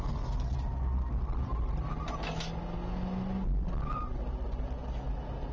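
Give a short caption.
Ford Focus I 1.6-litre 16-valve four-cylinder petrol engine heard from inside the cabin, its revs rising and falling as the car is driven hard round a track, with tyres squealing at times and a few short knocks.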